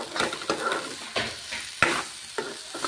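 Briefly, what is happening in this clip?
Fiddlehead fern shoots sizzling as they are stir-fried in a wok, with a metal ladle scraping and knocking against the pan many times as they are turned.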